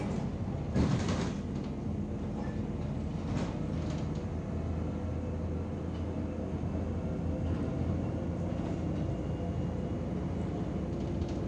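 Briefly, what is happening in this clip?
Cabin noise inside a moving MAZ-105 city bus: steady engine and road rumble.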